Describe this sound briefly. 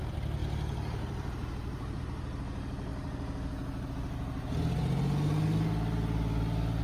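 John Deere tractor's diesel engine working under load as it pushes a stuck, loaded trolley out of mud from behind.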